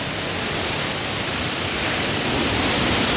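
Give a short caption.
Forest fire burning in a conifer stand.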